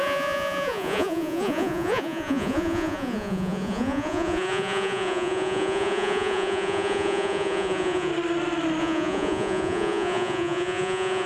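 Mini FPV quadcopter's brushless motors and propellers whining, the pitch following the throttle: it rises, drops sharply and sags lowest about three seconds in, then climbs back to a nearly steady whine.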